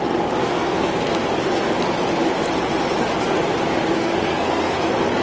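A river ferry's engine running with a steady, even drone.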